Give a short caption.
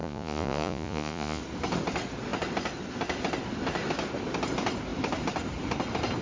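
Diesel-hauled container freight train passing fast: the locomotive's engine rumble grows louder as it nears.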